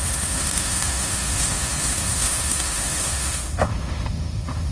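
Diced onions sizzling and crackling as they fry in oil in a nonstick frying pan; the sizzle cuts off suddenly about three and a half seconds in, followed by a single click over a quieter background.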